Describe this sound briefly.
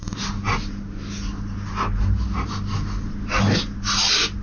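Clear adhesive tape being pulled and pressed down over thin wires: short scattered rips and rustles, a few clustered together, over a faint steady low hum.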